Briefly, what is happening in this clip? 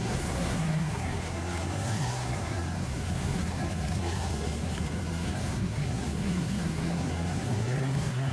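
Off-road vehicle's engine revving hard as it works to push through deep mud.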